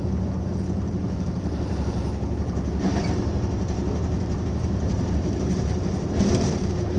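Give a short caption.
V/Line N class diesel-electric locomotive under way, heard from inside its cab: a steady engine drone over wheel-on-rail rumble.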